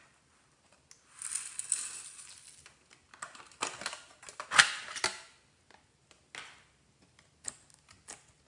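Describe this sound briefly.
Purple slime full of small foam beads being scraped out of a plastic pencil case and squeezed by hand: irregular crackling, popping and squelching, with a few sharp clicks of the plastic case.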